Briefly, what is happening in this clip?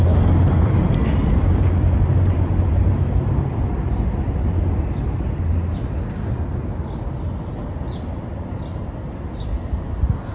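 A large motor vehicle with a low engine drone passing by.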